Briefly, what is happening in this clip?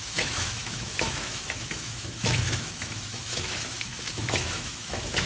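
Gloved hands tossing blanched lotus root slices with dressing in a stainless steel mixing bowl: continuous wet squishing and rustling, with irregular clicks as the slices knock against each other and the bowl.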